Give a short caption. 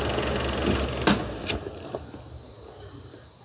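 A disposable lighter clicking and being handled while heat-shrink tubing is shrunk over a soldered wire joint.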